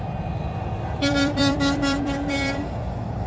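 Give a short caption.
Semi-truck tractors driving past, engines and tyres running steadily.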